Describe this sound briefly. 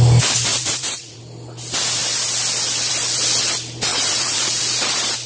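Gravity-feed paint spray gun hissing as it sprays clear coat, in passes broken by seven short pauses where the trigger is released.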